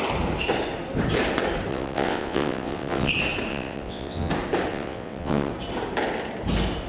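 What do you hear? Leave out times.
Squash rally: the ball struck by racquets and hitting the walls in a run of sharp, irregular thuds and cracks, with a few short shoe squeaks on the wooden court floor.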